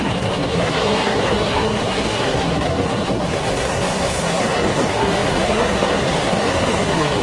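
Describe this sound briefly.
Container freight train passing close by at speed.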